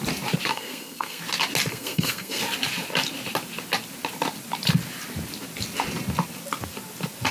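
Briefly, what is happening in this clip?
German Shepherd puppy gnawing a chew bone.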